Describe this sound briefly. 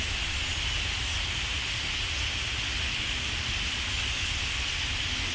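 Massed chatter of a large common starling roost in a reed bed at dawn, ahead of the birds' mass take-off. Thousands of overlapping calls blend into a steady hiss-like wash, high in pitch and unchanging throughout, with a low rumble underneath.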